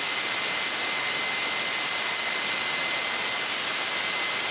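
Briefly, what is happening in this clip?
Garrett GTCP85 aircraft auxiliary power unit, a small gas turbine, running at constant speed: an even roar with two high whining tones held through it. It is driving its alternator with a bank of light bulbs on as the load.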